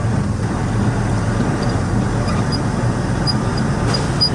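Dump truck's diesel engine running with a steady low drone, heard from inside the cab as the truck drives over bumpy, dug-up construction ground, with road and cab noise. A few faint high ticks come in during the second half.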